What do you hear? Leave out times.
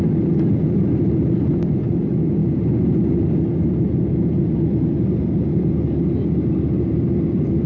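Jet airliner cabin noise heard from a window seat: the steady, loud rumble of engines and airflow, strongest in the low range and unchanging.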